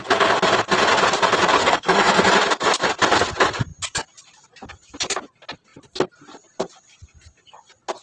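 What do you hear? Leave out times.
Wooden crib parts being handled on a tile floor.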